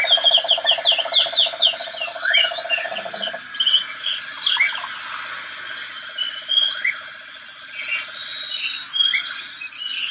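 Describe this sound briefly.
Wild birds chirping and trilling over a steady drone of insects, many short calls repeated throughout.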